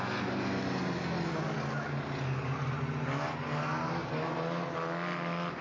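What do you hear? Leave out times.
Several race car engines running hard around a figure-eight track, overlapping, their pitch repeatedly rising and falling as they rev up and back off.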